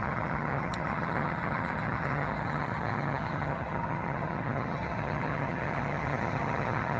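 Mount Washington Cog Railway's biodiesel locomotive running steadily while it stands at the summit with its coach.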